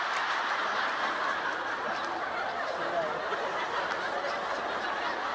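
A congregation laughing together: a dense, steady wash of many people's laughter.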